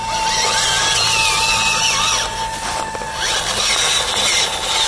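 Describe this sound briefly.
Small brushed electric motor and gearbox of a hobby-grade RC truck whining as it drives, the pitch wavering up and down with the throttle.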